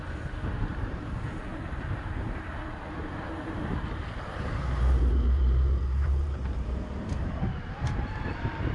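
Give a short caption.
Electric mountain bike riding down a paved road: wind rushing over the camera microphone and tyres rolling on asphalt, with a thin whine that slowly rises and falls in pitch.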